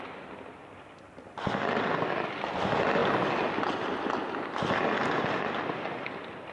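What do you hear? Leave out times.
Heavy gunfire from an urban firefight: dense, continuous crackling shots.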